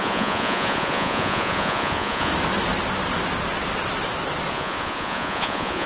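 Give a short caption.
Sea swell washing and surging inside a sea cave.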